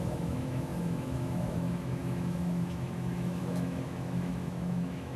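Mercury 150 Pro XS outboard motor running hard at high speed, a steady engine note over the rush of wind and water.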